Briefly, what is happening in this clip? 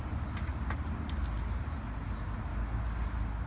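Steady low rumble with a few light metallic clicks as a screwdriver drives small screws into a steel cabinet door's hinge plate.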